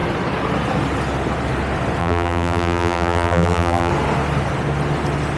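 Outboard motor running steadily as the boat travels fast over choppy water, with water rushing past. A single thump about three seconds in.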